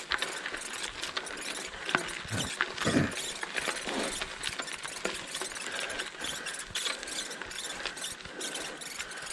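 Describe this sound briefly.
Bicycle rolling over a gravel logging road: tyres crunching and the frame and bars rattling over stones.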